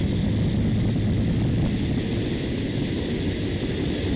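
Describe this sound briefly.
Wind rushing over an action camera's microphone on a moving vehicle, with engine and road noise underneath.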